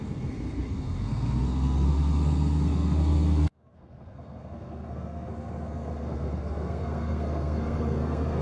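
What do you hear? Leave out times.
Diesel dump truck engines running steadily while a tipped bed unloads soil and rock, with scattered knocks of rocks tumbling out.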